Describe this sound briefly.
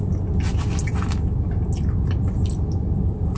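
A person chewing and biting into fried chicken close to the microphone, with scattered small wet mouth clicks and smacks over a low steady hum.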